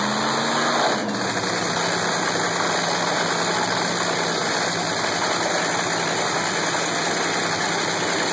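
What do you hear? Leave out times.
Nitro dragster's supercharged V8 idling steadily during its pit warm-up.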